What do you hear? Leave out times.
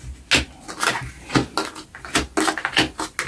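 Oracle cards being dealt one at a time from the deck onto a cloth-covered table.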